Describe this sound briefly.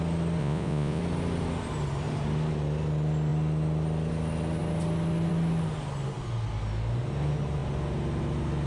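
Peterbilt 389's straight-piped diesel engine running under load, heard inside the cab.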